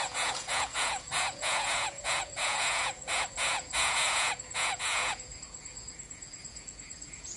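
Greater coucal nestlings giving harsh, hissing rasps at the nest while the adult feeds them, typical begging calls. There are about fifteen rasps in quick succession, and they stop about five seconds in.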